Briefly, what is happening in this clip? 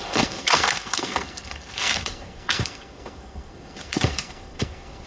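Dry dead branches and twigs cracking, snapping and knocking as a branch is carried through the brush and laid onto a stick-built debris shelter, with footsteps on snowy, twig-covered ground.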